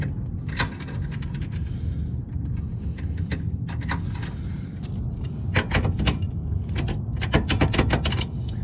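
Sharp metal clicks and clinks in short clusters from a motorcycle trailer hitch being coupled by hand: pin, clip and safety chain rattling against the ball mount. A steady low hum runs underneath.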